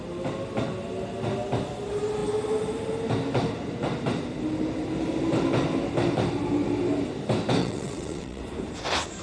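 Kintetsu electric commuter train running out along the platform. The motor whine rises in pitch as it gathers speed, and the wheels clack sharply over rail joints. The sound fades as the last cars pass.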